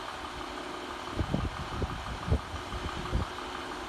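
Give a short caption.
Northern Class 150 Sprinter diesel multiple unit standing at the platform with its underfloor Cummins diesel engines idling steadily.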